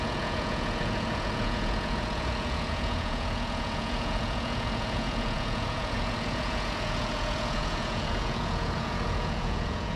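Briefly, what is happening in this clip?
2021 Fendt 828 Vario tractor's 6.1-litre six-cylinder diesel engine idling steadily.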